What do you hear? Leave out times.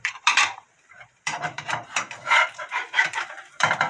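Kitchen utensils scraping and clattering: a plastic spatula scraping under a fried egg in a nonstick frying pan to lift it out, along with a spoon on a ceramic plate. Three bouts of scraping and clinking.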